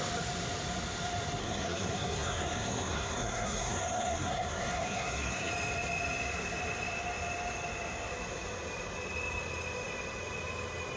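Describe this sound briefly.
Double-deck passenger train hauled by an electric locomotive rolling slowly past with a low rumble.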